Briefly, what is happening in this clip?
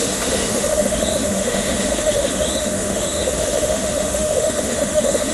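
Black grouse cocks at a lek bubbling in a continuous chorus, with a few brief hisses.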